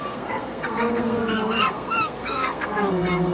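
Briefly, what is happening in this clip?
Gulls calling over rushing river rapids, many short rising-and-falling cries again and again.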